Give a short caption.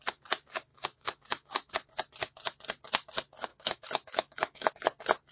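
A deck of cards being shuffled by hand.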